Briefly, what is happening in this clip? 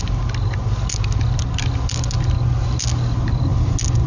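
Pearls being picked out of a freshwater mussel's flesh and gathered in a palm: small, sharp, irregular clicks of the pearls knocking against each other and the shell, with wet handling of the mussel flesh.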